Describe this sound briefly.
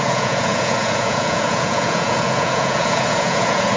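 CLAAS Lexion 570+ combine harvester running steadily while harvesting wheat: a loud, constant drone of diesel engine and threshing machinery that holds even throughout.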